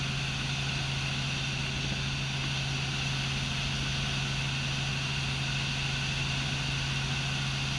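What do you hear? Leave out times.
Robinson R44 helicopter in level flight, heard from inside the cabin: a steady drone of the piston engine and rotors with a strong, even low hum.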